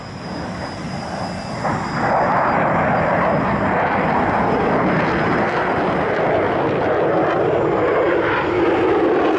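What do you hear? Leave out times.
Mitsubishi F-2 fighter's single F110 turbofan jet engine running loud as the jet passes overhead.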